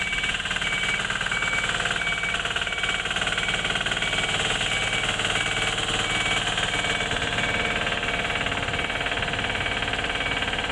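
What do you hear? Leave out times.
Heavy-haul rig's diesel engine running steadily with a rattly knock, a steady high whine over it, as the multi-axle modular trailer is moved.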